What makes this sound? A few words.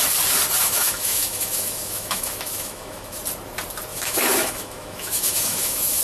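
knife cutting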